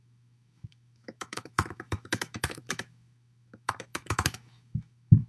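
Typing on a computer keyboard in two quick runs of keystrokes, the second starting about three and a half seconds in, then two louder single clicks near the end, over a faint low hum.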